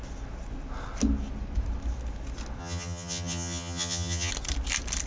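Foil Pokémon booster pack wrapper crinkling as it is handled and torn open: light crackling with many quick ticks, busiest in the second half.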